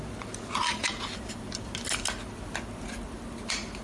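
AA batteries being fitted into a plastic battery box, giving a few short sharp clicks and rattles of plastic and metal, the loudest near the end.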